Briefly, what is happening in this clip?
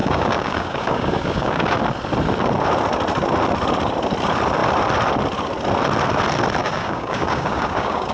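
KTM enduro bike's single-cylinder four-stroke engine running under load while ridden over rough, bushy ground, the revs surging and dropping again and again.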